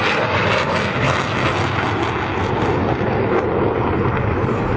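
Loud, steady jet noise from two Panavia Tornado jets and their RB199 turbofan engines in a display flypast.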